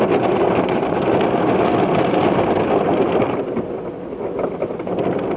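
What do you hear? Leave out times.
Automatic car wash heard from inside the car: a steady rush of water spraying and running over the windscreen and body, with the wash machinery running.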